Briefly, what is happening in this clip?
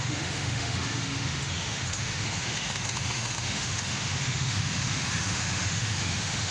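Potato chips deep-frying in hot oil in steel fryer pots: a steady bubbling sizzle over a continuous low rumble.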